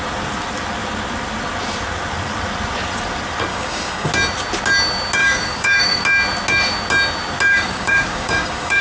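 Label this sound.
hammer on anvil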